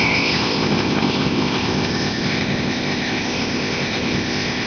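Steady jet airliner noise, with a short high chirp right at the start.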